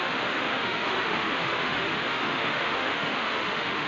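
Hailstorm: hailstones and heavy rain falling together in a steady, dense hiss, with no single impacts standing out.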